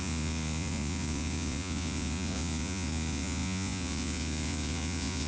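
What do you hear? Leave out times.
An engine running steadily at a constant speed, with a steady hiss over it.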